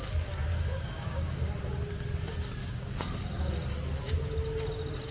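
Footsteps through grass, with a few faint, short bird chirps.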